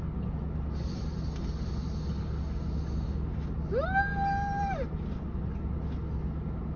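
Steady low hum of a parked car idling, heard from inside the cabin. About three and a half seconds in, a short high whine rises, holds for about a second and drops away.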